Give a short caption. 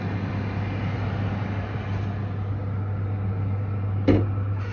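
Steady low hum of a fan oven running, with a few sharp metal clinks and knocks as a baking tray is set onto the oven rack and the door is handled.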